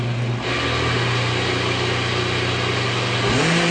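Countertop blender running on a mixture of soaked rice, water and cinnamon, a steady motor hum. It gets louder about half a second in, and its pitch rises as the motor speeds up about three and a half seconds in.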